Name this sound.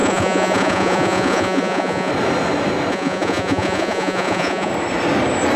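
hydraulic pump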